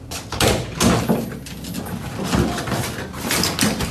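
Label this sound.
compartment door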